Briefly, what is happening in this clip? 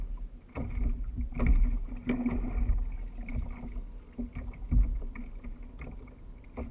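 Fishing kayak afloat on choppy water: water lapping against the plastic hull, with irregular knocks and thumps as the seated angler shifts and handles his gear.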